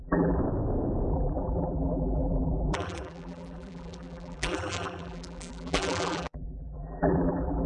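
Browning Buck Mark Camper .22 LR pistol firing CCI Stinger rounds: two shots about seven seconds apart, each a deep blast that lasts a couple of seconds.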